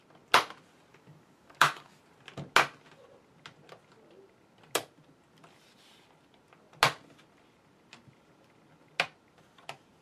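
Plastic snap-in clips of an HP Pavilion G7 laptop's screen bezel popping loose one by one as the bezel is pried off by hand. There are six sharp snaps a second or two apart, with fainter clicks between them.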